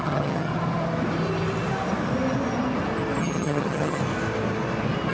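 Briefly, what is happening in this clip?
Steady road-traffic noise: a dense din of car engines.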